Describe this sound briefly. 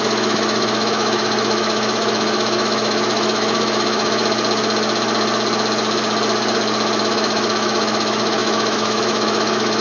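8mm film projector running steadily: an even mechanical hum with the whirring clatter of its motor, fan and film-advance mechanism.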